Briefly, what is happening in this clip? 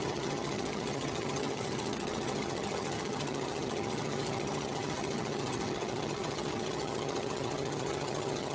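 Computerized embroidery machine with a cording attachment stitching at speed: a steady, rapid needle clatter.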